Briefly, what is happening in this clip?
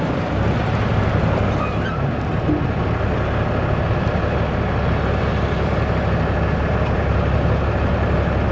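Claas Jaguar 970 self-propelled forage harvester running steadily while it chops sorghum, its V8 engine and chopper making a loud, constant drone.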